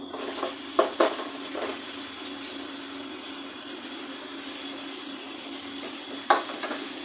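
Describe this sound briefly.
Chopped tomatoes and onions sizzling in a hot aluminium pot as a wooden spatula stirs them, clacking against the pot's sides and bottom.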